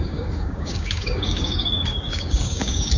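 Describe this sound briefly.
Birds chirping outdoors.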